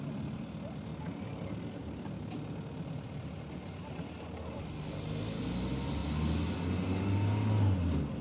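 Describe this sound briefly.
Heavy truck's engine running while driving, heard from inside the cab with road and tyre noise.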